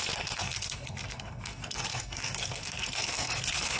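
A sheet of aluminium foil crinkling and crackling as it is unfolded and smoothed out by hand, in a fast run of tiny clicks. It eases off around the middle and grows louder again near the end.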